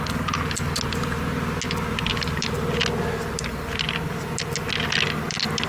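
Small sharp clicks and light scrapes, irregular and spread throughout, as purple pearls are picked out of a giant mussel's flesh and click against each other and the shell in a palm, over a faint steady hum.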